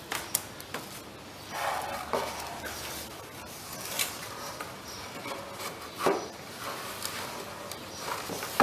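Homemade 2x4 ballista being handled and loaded: wood knocking and rubbing on wood, about half a dozen light knocks with short scrapes between them, the loudest knock near the end.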